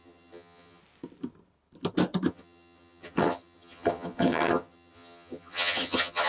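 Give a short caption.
Steel gun parts being handled and fitted together on a wooden bench during reassembly of a machine gun: scattered metallic clicks, clacks and knocks in short clusters.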